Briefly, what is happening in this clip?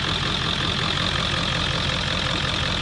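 Ford 7.3L Powerstroke V8 turbo diesel idling steadily with its diesel clatter, heard close up in the engine bay, with a steady high hiss over it.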